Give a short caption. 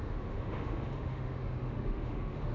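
Porsche 718 sports car's engine heard from inside the cabin while driving, over road rumble; the engine note keeps rising and dropping in pitch with throttle and gear changes.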